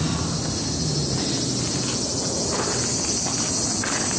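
A steady, high-pitched chorus of insects droning without pause. From about halfway through come a few soft brushing sounds as a hand strokes a cat's fur.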